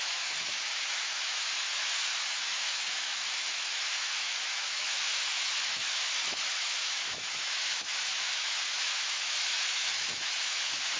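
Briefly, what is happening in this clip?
Mountain waterfall rushing as a steady, even hiss of falling water.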